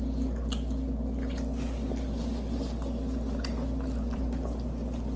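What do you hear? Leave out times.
Chewing and soft mouth sounds from people eating sub sandwiches, a few faint clicks scattered through, over a steady low hum.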